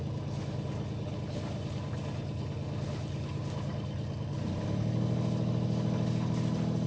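Yacht's Volvo inboard diesel running with the gearbox in neutral, revved up from idle to about 1,100–1,200 rpm, the speed for charging the batteries. Its note steps up at the start and again about four and a half seconds in, then holds steady.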